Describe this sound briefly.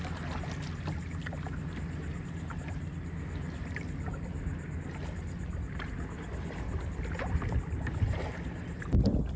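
Kayak paddle strokes.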